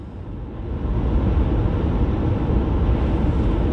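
Steady road and engine noise heard inside a moving car's cabin: a low rumble that grows louder about a second in and then holds steady.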